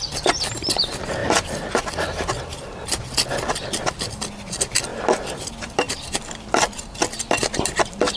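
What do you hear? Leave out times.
A garden trowel scraping and digging in gritty soil.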